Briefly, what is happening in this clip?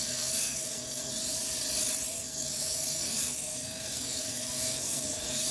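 Sandpaper pressed against a wooden workpiece spinning on a wood lathe: a steady rubbing hiss over the lathe's motor hum.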